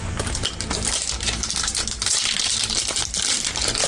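Foil wrapper of a Pokémon TCG booster pack being torn open and crinkled in the hands as the cards are pulled out, starting about half a second in.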